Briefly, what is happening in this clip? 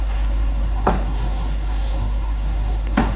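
Acrylic-paint-dipped rubber balloon dabbed onto a stretched canvas.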